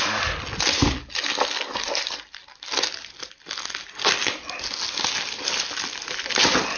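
Grey plastic courier mailer bag crinkling and tearing as it is pulled off a cardboard box, in irregular bursts with a few sharper rips, one about a second in, one around four seconds and one near the end.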